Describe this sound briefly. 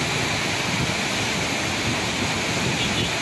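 Steady rush of water from a waterfall in flood, swollen and muddy from days of continuous rain.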